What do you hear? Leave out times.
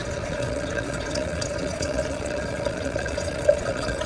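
TOTO toilet tank refilling after a flush through its freshly cleaned fill valve: a steady rush of water running into the tank.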